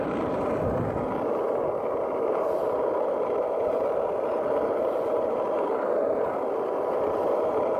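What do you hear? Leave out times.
Skateboard wheels rolling fast over rough asphalt: a steady rumble.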